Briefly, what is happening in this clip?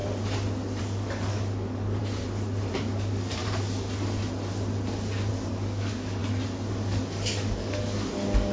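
Household cleaning noise in a kitchen.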